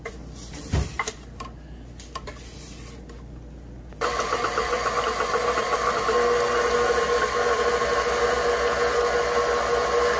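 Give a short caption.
A few faint knocks.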